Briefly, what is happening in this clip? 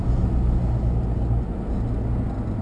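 Car engine and tyre noise heard from inside the cabin while driving on paved road; the engine's hum rises and falls as the speed changes.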